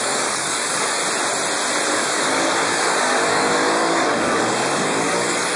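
Drag-racing engines running loud at high revs, with rising pitch sweeps about two to four seconds in as they accelerate.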